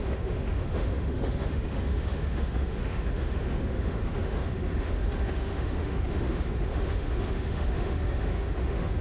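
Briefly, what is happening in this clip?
Freight cars of a mixed freight train rolling past steadily: a constant low rumble with the clack of wheels over the rails.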